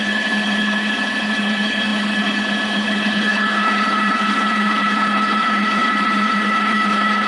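Steady hum and high whine of a news helicopter heard from inside its cabin, over a constant hiss. One of the high tones grows louder about three and a half seconds in.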